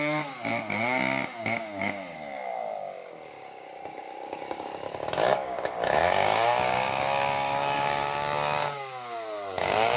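New West 070 chainsaw, a large two-stroke Stihl 070 clone fitted with a 36-inch bar, ripping a coconut log lengthwise. The engine pitch rises and falls as the throttle is worked, and it holds high and steady under load for a few seconds in the middle.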